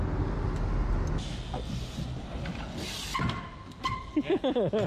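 Low traffic rumble, then a sharp knock about three and a half seconds in. Near the end comes a quick run of hops of a trials bike's rear wheel on a wooden deck, with squeaking on each landing.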